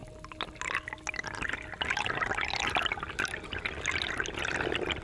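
Water splashing and bubbling, a dense crackle that builds over the first two seconds and cuts off suddenly at the end.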